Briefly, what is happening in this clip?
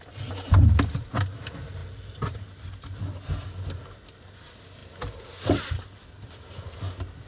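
Scattered plastic clicks and knocks from handling a Lenovo IdeaPad laptop: the battery being unlatched and pulled out, and the laptop set down and turned over on a cloth-covered table.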